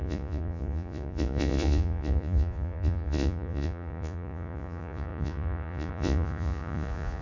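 Fingertips dimpling and pressing pizza dough on a floured metal table: a run of quick, uneven light taps, a few per second, loudest about one and a half seconds in.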